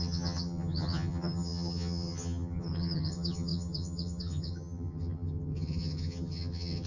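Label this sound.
songbird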